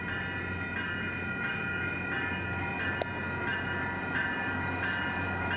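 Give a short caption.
Railroad crossing signal bell ringing steadily in a repeating pattern, over the low steady hum of an approaching passenger train.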